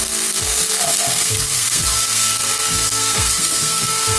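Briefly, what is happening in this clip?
Chopped onion frying in ghee with spices in a pan, sizzling steadily.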